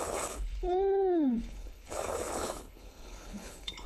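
Thin buckwheat noodles slurped into the mouth twice, each a short hissing suck, with a brief hummed "mm" between them that rises then falls in pitch.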